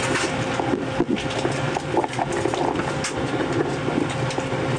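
Steady hum of a warship compartment's machinery and ventilation, with many small clicks and rustles as a roomful of sailors pull gas masks out of their carriers and strap them on.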